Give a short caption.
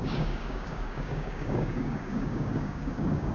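Thunderstorm: rain with rolling thunder.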